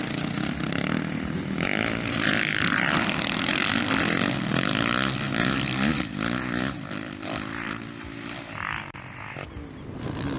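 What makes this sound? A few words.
motorcycle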